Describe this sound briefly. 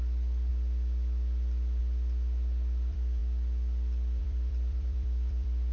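Steady low electrical hum with a few fainter, higher overtone tones, unchanging throughout: mains hum picked up in the recording.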